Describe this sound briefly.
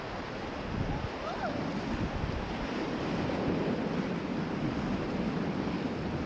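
Ganges whitewater rushing and churning around an inflatable rubber raft, a steady wash of river noise, with wind buffeting the microphone.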